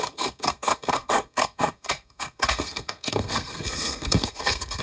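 Quinn shop scissors cutting through a sheet of 150-grit sandpaper: a quick run of crisp snips, about five a second, for the first three seconds. Then softer rustling of the paper sheet as it is handled.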